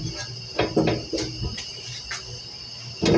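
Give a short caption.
Spatula scraping and knocking against the inside of a cooking pot while oil heats in it.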